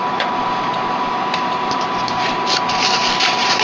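Light clicks and scratchy rustles of embroidery threads being moved through the notches of a cardboard bracelet loom. One sharper click comes at the start and a cluster of them near the end, over a faint steady tone.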